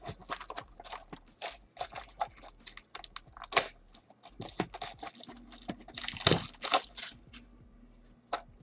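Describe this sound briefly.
A cardboard trading-card box being torn open by hand and a foil card pack handled: irregular tearing, scraping and crinkling with sharp crackles.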